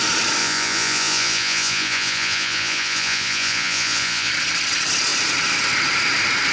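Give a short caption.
Racing kart engine running at speed, heard from on board the kart over a thick rush of wind and road noise. The note stays steady, with no big revs up or down.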